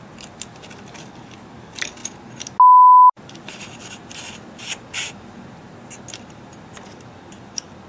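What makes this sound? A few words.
censor bleep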